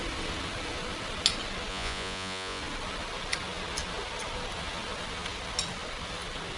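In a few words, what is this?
clicks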